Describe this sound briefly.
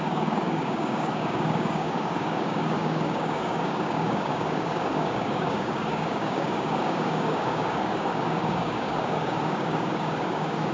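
Steady background noise, an even rush with no distinct events, of a kind typical of a running fan, air conditioner or distant traffic.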